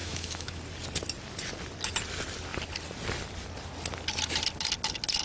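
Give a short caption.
Metal parts of a multi-rod fishing rod holder frame clicking, rattling and scraping together as it is assembled: quick irregular runs of light metallic clicks.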